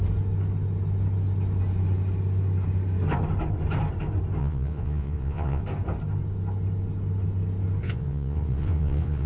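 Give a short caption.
John Deere 200LC (Hitachi EX200) excavator's diesel engine running steadily under working load, heard from inside the cab as a loud, low drone.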